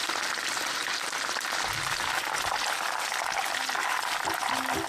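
Breaded chicken cutlets deep-frying in hot oil: a dense, steady crackling sizzle of many small pops.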